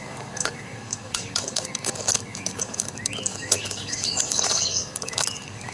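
A knife tapping and cracking the shell of an unhatched chicken egg on concrete: three sharp clicks about a second in, then lighter ticks and scrapes. Birds chirp in the background.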